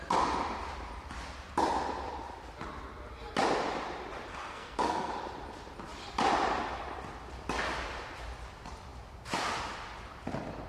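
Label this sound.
tennis ball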